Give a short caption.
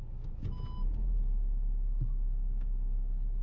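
Škoda Octavia's 1.9 TDI pumpe-düse inline-four turbodiesel idling with a steady low rumble.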